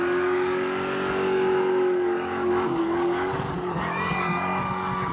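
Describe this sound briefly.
Pontiac GTO V8 revved up and held at high revs for a burnout, rear tyre spinning.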